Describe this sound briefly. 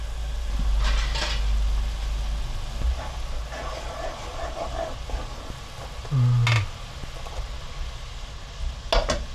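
Soy-sauce glaze sizzling in a nonstick wok while dried shredded squid is stirred and tossed through it. Utensils click and scrape against the pan throughout.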